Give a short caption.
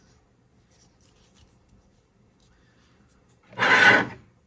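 Small hard-plastic toy figures and clip-on plastic sunglasses handled close to the microphone: clicks, taps and rubbing in several short bursts.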